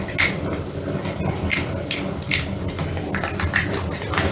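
A cat eating a soft, near-liquid treat: a few faint, irregular mouth clicks of chewing.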